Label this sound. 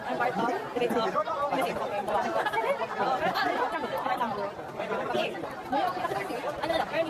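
chatter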